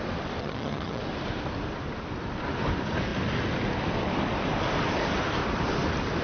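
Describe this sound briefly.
Ocean surf washing over rocks, with wind blowing across the microphone: a steady rushing noise.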